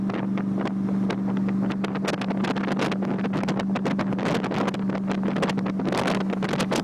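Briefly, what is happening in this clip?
Shelby Cobra roadster's V8 engine running at a steady cruise, a constant low drone that holds one pitch.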